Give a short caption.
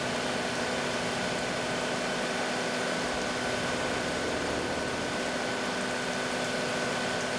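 CNC milling machine cutting a workpiece under flood coolant: a steady whine from the spinning spindle and cutter over the hiss and splash of coolant.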